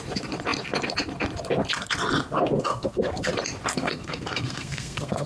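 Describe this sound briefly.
A person eating soft crepes filled with banana and coated in chocolate and green tea spread: repeated bites and chewing, with many quick sticky, wet mouth clicks.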